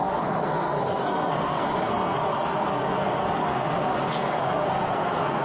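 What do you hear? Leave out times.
Propane torch burner firing a small melting furnace, a loud, steady rush of flame.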